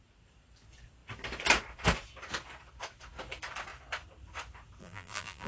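A run of irregular knocks, clicks and scuffs beginning about a second in, the two loudest close together about one and a half seconds in. No steady vacuum motor is running.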